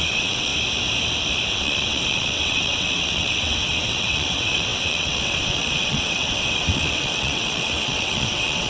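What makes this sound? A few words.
insects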